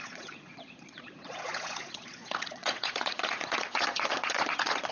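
Pool water sloshing and splashing as a boy is dunked under and lifted back up. About two and a half seconds in, a small group starts clapping by hand, and the clapping is the loudest part.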